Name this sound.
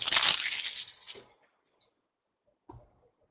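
card packaging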